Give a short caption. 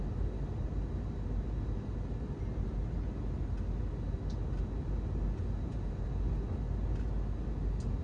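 Steady in-cabin noise of an Airbus A321 in descent, heard from a window seat over the wing: engines and airflow running as a loud, even rumble with a faint steady whine.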